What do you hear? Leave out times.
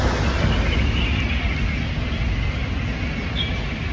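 Wind buffeting the microphone: an uneven low rumble with a rushing hiss that eases off.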